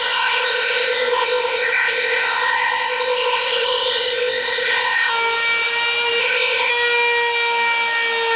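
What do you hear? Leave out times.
Electric trim router with a round-over bit running at speed while cutting, a steady high whine whose pitch wavers gently up and down as the bit rounds over the edges of a wooden frame.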